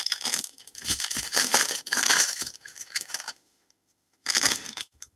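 Clear plastic wrapper of a trading-card pack being torn open, crinkling and crackling for about three and a half seconds. After a short pause come a few more brief crinkles and clicks as the wrapper is handled and tossed aside.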